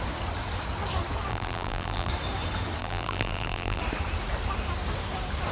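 Outdoor woodland ambience: a steady low rumble and faint hiss, with a few faint, short, high chirps.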